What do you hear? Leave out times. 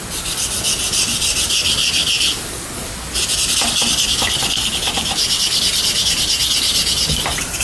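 Wet sanding a wooden ruler with sandpaper under water.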